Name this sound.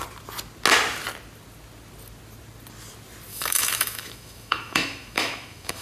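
plastic case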